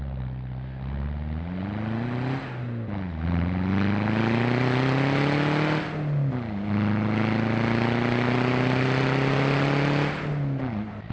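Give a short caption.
Vauxhall Astra CDTi diesel with a decat and straight-through stainless exhaust, accelerating through the gears. The engine note climbs steadily and falls back sharply at each of four gear changes.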